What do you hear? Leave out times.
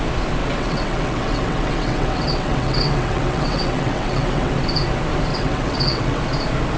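Insect chirping.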